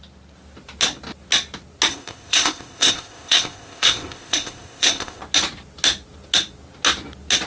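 Steady clock-like ticking: sharp ticks exactly two a second, evenly spaced, starting about half a second in.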